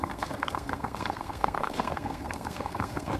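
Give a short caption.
Water at a rolling boil in a miniature stainless steel saucepan: a steady, dense bubbling and popping.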